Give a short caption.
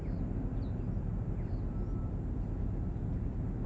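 Wind buffeting the microphone: a steady, rough low rumble with a few faint high chirps above it.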